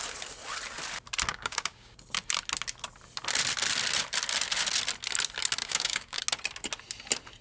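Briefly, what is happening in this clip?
Crinkling and rustling of a thin plastic lighting-gel cone being handled, with many small clicks and taps as it is fitted into a wire lantern frame.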